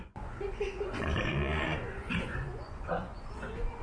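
A pig calling several times. The longest run of calls comes about a second in and lasts nearly a second, with shorter calls after it. The sound drops out briefly just after the start.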